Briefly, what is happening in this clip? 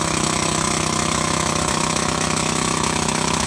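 Handheld pneumatic jack hammer (rock drill) with a long drill steel, hammering steadily into a soil slope to bore a soil-nail hole; a rapid, continuous chatter at a loud, even level.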